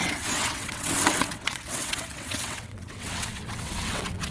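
A hand stirring and squeezing coarse, grainy fish bait in a plastic tub: a dry rustling and crunching of the grains, with many small crackles over the first three seconds, then quieter.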